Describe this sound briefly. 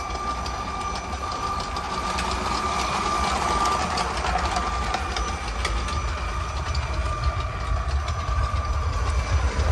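Electric motor of the 2022 LEGO City passenger train whining steadily as the train runs on its plastic track, over a continuous low rumble.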